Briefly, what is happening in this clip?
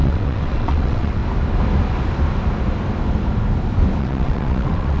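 Steady city street ambience: passing road traffic mixed with wind rumbling on the microphone.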